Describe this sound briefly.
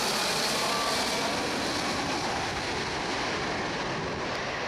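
Boeing 767-300's twin jet engines passing close overhead on landing approach.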